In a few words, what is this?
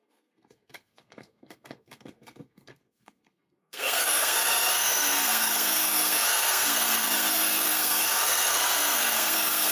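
belt sander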